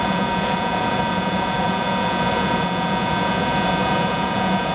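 Monarch 10EE lathe's motor-generator drive set running steadily at speed: a constant whine made of several high steady tones over a low hum.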